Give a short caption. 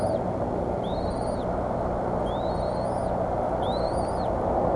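Bald eaglet chicks peeping.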